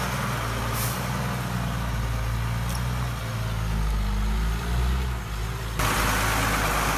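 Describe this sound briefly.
Heavy diesel engine of earthmoving machinery running, its pitch stepping up and down as the load changes, over a steady mechanical hiss.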